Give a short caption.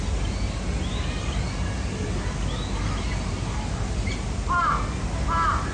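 A crow cawing.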